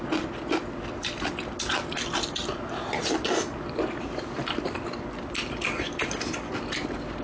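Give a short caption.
Close-miked eating: a bite of Spam chewed with many short wet smacks and clicks of the mouth.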